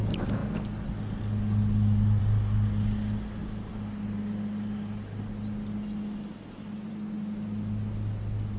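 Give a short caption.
A steady low motor hum that swells and fades in level.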